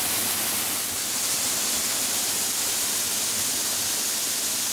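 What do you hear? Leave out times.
Waterfall rushing.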